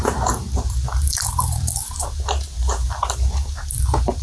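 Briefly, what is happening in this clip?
Close-up mouth sounds of chewing a soft cream-filled donut: wet clicks and smacks.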